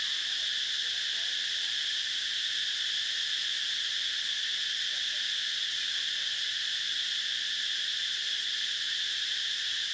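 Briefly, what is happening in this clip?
Dense insect chorus, a steady high-pitched drone that holds the same pitch and level without a break.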